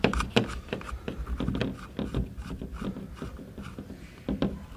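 Hands handling the steel parts of an 1895 Krnka prototype pistol at the barrel's muzzle end: scattered small clicks, taps and rubbing of fingers on metal.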